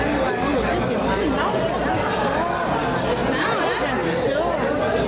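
Many people talking at once close to the microphone: a steady babble of overlapping voices.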